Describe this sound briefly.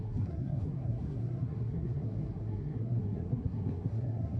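Inside the cabin of a 2010 NABI 416.15 transit bus under way: its Cummins ISL9 diesel engine and ZF Ecomat six-speed automatic transmission running steadily over road rumble.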